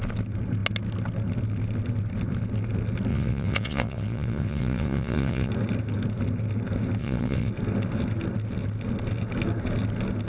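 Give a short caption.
Wind buffeting and riding noise picked up by a handlebar-mounted action camera on a cyclocross bike ridden over grass and pavement. It is a steady low rumble, with sharp knocks and rattles from bumps scattered through it.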